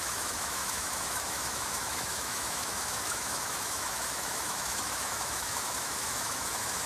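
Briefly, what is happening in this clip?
Heavy rain falling steadily, a dense even hiss of drops with no thunder in it.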